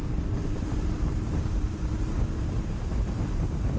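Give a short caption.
Riding noise from a motorcycle on the move: heavy wind rush on the microphone and road rumble, with the engine's note rising slowly in three stretches as it pulls.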